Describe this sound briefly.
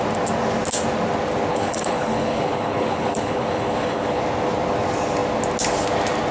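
Fingernails picking and peeling the paper backing off small foam adhesive squares (Stampin' Dimensionals): faint scattered clicks and crinkles.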